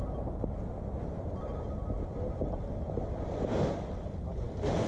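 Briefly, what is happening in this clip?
Wind buffeting the microphone in a steady low rumble.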